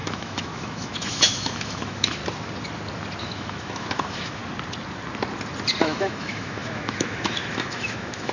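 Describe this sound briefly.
Tennis balls struck by rackets and bouncing on a hard court: short, sharp pops at irregular intervals over steady low background noise, with faint voices.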